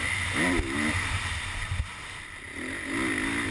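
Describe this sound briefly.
Honda CRF450R's single-cylinder four-stroke engine revving up and down over and over as the motocross bike is ridden hard around a dirt track, the revs dropping away briefly several times as the throttle is shut.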